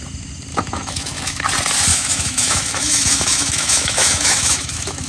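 Charcoal grill being fanned with a piece of cardboard: flapping whooshes of air with crackling and knocks, and a hiss over the coals that swells through the middle.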